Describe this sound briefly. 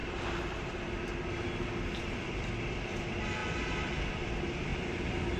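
Steady mechanical rumble and hiss with a constant droning hum, unbroken and at an even level.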